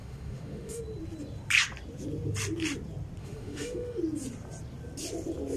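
Domestic pigeons cooing, a run of low coos that rise and fall one after another, with a few short, sharp high chirps over them.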